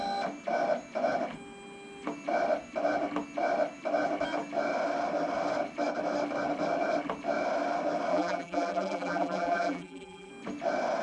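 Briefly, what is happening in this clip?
USCutter vinyl cutter running, its motors whirring and buzzing as the blade carriage and feed rollers cut heat transfer vinyl.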